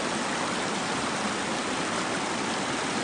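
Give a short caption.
Shallow mountain stream running over rocks: a steady, even rush of water.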